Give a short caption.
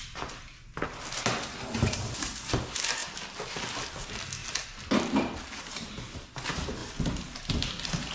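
A cardboard shipping box being opened by hand.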